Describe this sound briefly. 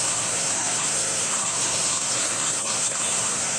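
Steady rush of flowing stream water.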